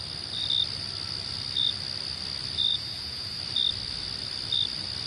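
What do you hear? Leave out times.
Night ambience of crickets: a faint, steady high-pitched trill.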